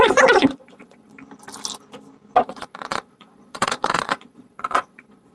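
Handling noise of a plastic funnel and work gloves on a car battery's plastic top: a short burst of rustling at the start, then scattered light plastic clicks and taps.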